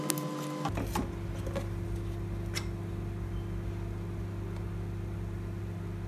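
A steady low mechanical hum of several held pitches that comes in about half a second in. Over it there are a few light clicks and taps of kitchen utensils on the counter and an olive-oil bottle cap being opened.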